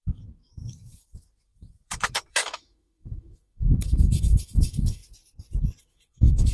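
Hands massaging a man's head, close to the microphone: soft taps at first and a few crisp crackles about two seconds in, then fingers rubbing and scrubbing through his hair from about four seconds, loudest near the end.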